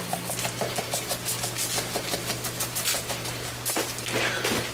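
A plastic shaker jar of barbecue seasoning being shaken over raw pork, heard as a faint, quick run of light rattling taps as the granules patter down.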